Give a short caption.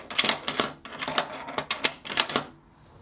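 Small peen hammer tapping over the copper rivets that hold a metal door bolt to an oak door.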